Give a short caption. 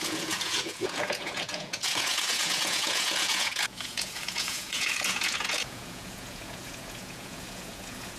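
Cup-noodle packaging crinkling in several bursts as the paper-foil lid is peeled back and the plastic soup sachet is torn open and shaken out.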